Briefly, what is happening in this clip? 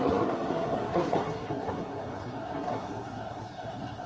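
Japanese level crossing warning bell ringing in the older standard tone at a fast tempo, while a Kōnan Railway 7000 series train passes over the crossing.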